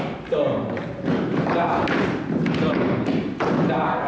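Dance rehearsal in a studio: a handful of sharp thuds from the dancers' steps and movements on the wooden floor, with voices between them.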